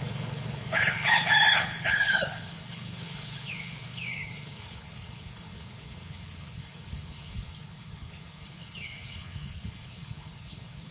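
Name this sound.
rooster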